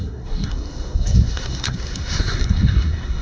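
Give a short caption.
Wind buffeting the camera microphone, heard as a steady low rumble.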